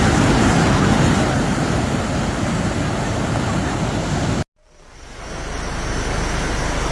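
Steady rushing outdoor noise on a phone microphone, cutting to silence for a moment about four and a half seconds in and then fading back in.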